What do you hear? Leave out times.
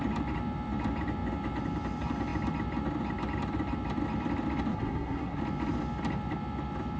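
Macintosh SE running during boot: a steady whir and hum from its fan and disk drive, with continuous drive chatter as the startup extensions load.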